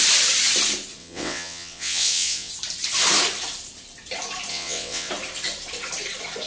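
Water thrown from a dipper splashing onto a tiled bathroom floor, several splashes over the first few seconds, the first the loudest, followed by a fainter steady wash of water.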